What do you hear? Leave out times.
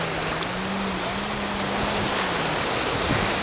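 Wind buffeting the microphone over surf washing on the beach, an even rushing noise. A faint steady low drone runs underneath.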